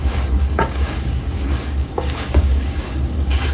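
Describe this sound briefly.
Gözleme flatbread sizzling in an oiled frying pan while a wooden spatula spreads the oil over it, scraping and tapping against the bread and the pan.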